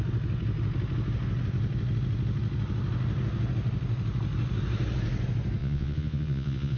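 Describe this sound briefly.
Motorcycle engine idling steadily, a constant low hum.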